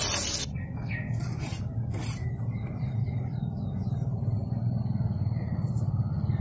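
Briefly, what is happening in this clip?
Hose water spraying and splashing onto stacked AAC (hebel) blocks, pre-wetting them before laying.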